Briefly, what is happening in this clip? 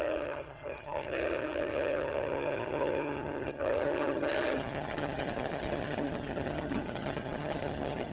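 Grand Canyon Railway 4960, a 2-8-2 Mikado steam locomotive, blowing its chime whistle in two long blasts and a short one.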